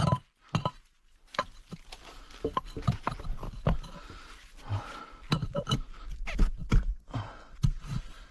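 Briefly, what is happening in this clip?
Small pickaxe chopping at tree roots around a rock.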